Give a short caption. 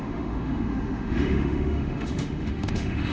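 Motorcycle riding along a road.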